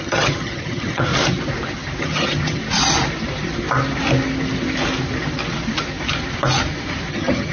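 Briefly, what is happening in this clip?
Chef's knife chopping sweet pepper on a wooden cutting board: about a dozen faint, irregularly spaced knocks of the blade striking the board.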